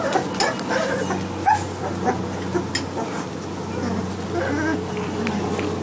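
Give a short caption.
Young puppies whimpering in short, faint squeaks, with a few soft taps in between.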